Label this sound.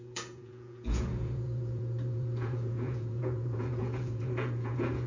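clothes dryer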